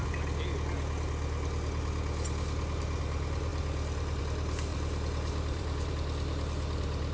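John Deere cable skidder's diesel engine idling steadily with a deep, even hum.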